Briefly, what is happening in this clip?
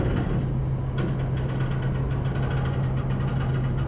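Steady, loud machinery hum at a grain elevator's dump pit as a hopper-bottom grain trailer is unloaded.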